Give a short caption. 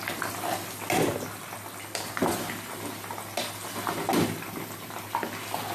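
Wooden spatula stirring and tossing noodles in a stainless steel pot, with irregular knocks and scrapes against the pot's side over a steady low hiss.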